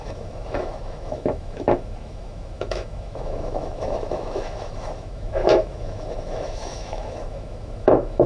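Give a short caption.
Paper towel rustling as oily Honda NTV 650 fork parts are handled and wiped, with a handful of sharp knocks and clinks of the metal parts against each other and the table.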